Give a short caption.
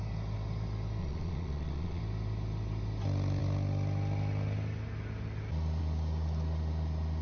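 Baumalight mini skid steer's engine running steadily.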